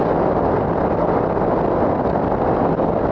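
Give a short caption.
Steady wind rush on a helmet-mounted microphone as a 2007 Triumph America cruiser rides at a constant speed. The 865cc parallel-twin engine drones evenly underneath the wind.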